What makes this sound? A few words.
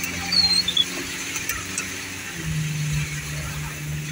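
car engine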